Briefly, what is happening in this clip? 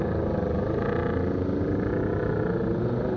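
Sport motorcycle engine under way.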